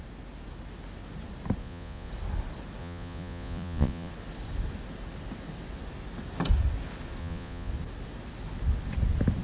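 Insects, likely crickets, chirping faintly and steadily over a hiss, with a few sharp knocks a couple of seconds apart.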